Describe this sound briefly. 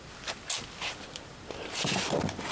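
Intermittent rubbing, scraping and knocks of hard plastic parts being handled: a 4-inch plastic elbow and hose adapter being fitted and bolted to a plastic trash-bin lid.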